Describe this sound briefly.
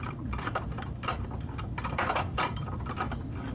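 Irregular light clicks and clinks of aluminium extrusion lengths and small metal connector brackets being handled and fitted together on a steel plate.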